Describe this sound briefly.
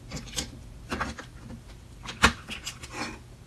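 Scattered small clicks and knocks of plastic cordless-drill parts being handled and pressed together as the trigger switch is worked into the housing.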